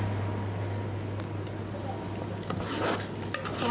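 A spoon stirring in a cooking pot of lentil soup, scraping and clinking against the metal, with a few sharper clinks near the end. A steady low hum runs underneath.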